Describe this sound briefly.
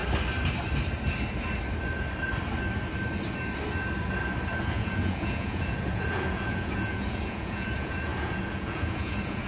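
Loaded ethanol tank cars of a freight train rolling past at a grade crossing.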